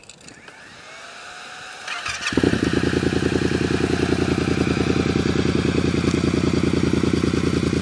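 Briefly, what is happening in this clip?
Yamaha FZ-07 parallel-twin engine through an aftermarket Toce exhaust.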